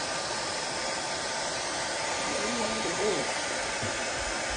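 Handheld hair dryer running steadily, blowing on a lace wig's hairline to dry the spray used to lay the lace.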